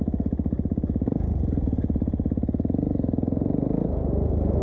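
Dirt bike engine running at low speed with a rapid, even pulse, picking up a little about four seconds in.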